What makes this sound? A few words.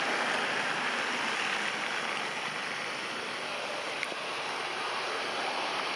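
rain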